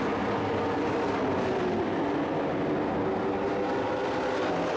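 Engines of pickup-bodied race trucks running at speed around the track, a loud steady drone whose pitch wavers up and down slightly.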